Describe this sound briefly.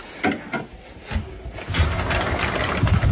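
Clicks, knocks and rubbing from a window being opened while a phone is handled.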